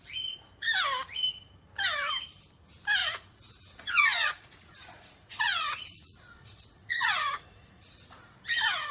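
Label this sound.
parrot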